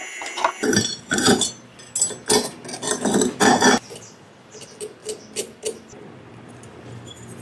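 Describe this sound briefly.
Small hammer tapping the dents out of an antique bell's thin plated metal dome over a steel stake: scattered sharp metallic taps and clicks.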